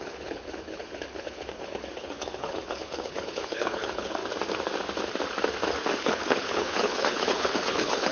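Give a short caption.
Harness-racing trotters' hoofbeats and sulky wheels on a sand track: a dense, rapid clatter that grows louder as the field comes closer.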